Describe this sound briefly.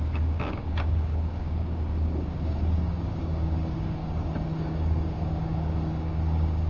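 Motorboat engine running steadily at low speed.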